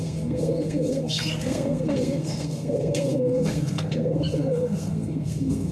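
Dove cooing: low, wavering coos repeated for about five seconds, with two brief high chirps between them.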